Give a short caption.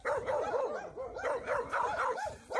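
A young Taiwan dog, just over six months old, barking rapidly at a stranger: alert barking to guard its yard. A few barks come first.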